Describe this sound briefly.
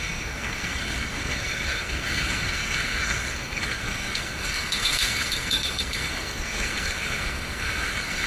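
Skis hissing steadily over packed snow while being towed up a T-bar lift.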